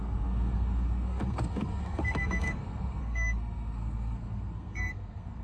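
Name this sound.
car warning chime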